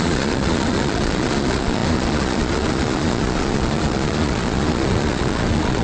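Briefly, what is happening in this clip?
Sea surf washing over the rocks as a steady, even rush.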